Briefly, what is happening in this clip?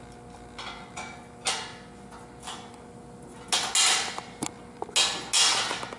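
Steel tree stand parts knocking against each other as the platform frame is raised and its holes lined up with the ladder: a few single sharp clicks.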